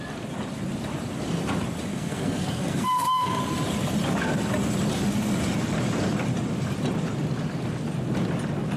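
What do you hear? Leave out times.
Wooden railway goods wagons rolling along track: a steady rumble with clicking from the wheels.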